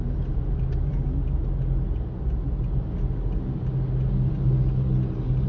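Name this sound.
car interior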